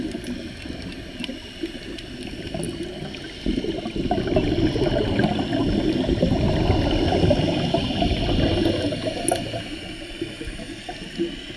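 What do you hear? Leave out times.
Scuba diver's exhaled bubbles from the regulator, heard underwater.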